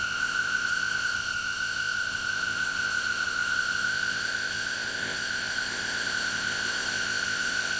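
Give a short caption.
Electric motor and propeller of a battery-powered radio-controlled FPV plane, heard loud from its onboard camera as a steady high whine over rushing wind noise.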